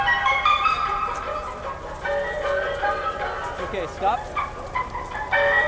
bella centre copenhagen
arrest, filistine, COP15